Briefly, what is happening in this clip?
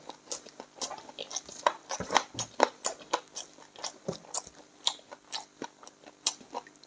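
A person chewing and crunching on spicy chicken feet close to the microphone: many irregular crunches and smacks of varying loudness.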